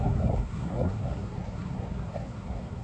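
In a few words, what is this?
siren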